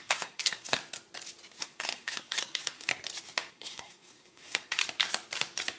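A deck of tarot cards being shuffled by hand: a quick, irregular run of crisp card flicks and taps, easing off briefly a little past halfway before starting again.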